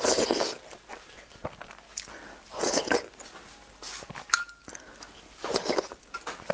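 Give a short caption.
Close-miked mouth sounds of a person biting and chewing soft dumplings: many short wet clicks and smacks.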